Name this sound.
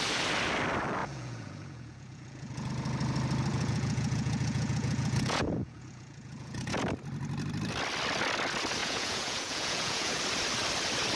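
diesel engine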